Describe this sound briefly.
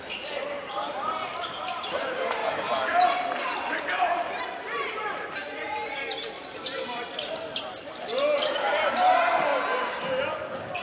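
Basketball game sound in a gymnasium: the ball bouncing on the hardwood court with players and onlookers calling out indistinctly, all echoing in the large hall.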